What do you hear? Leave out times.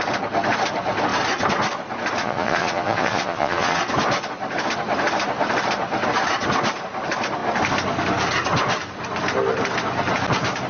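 Vintage Hart-Parr tractor engine running under load, driving a threshing machine by a flat belt, with the thresher's steady rattle and hum.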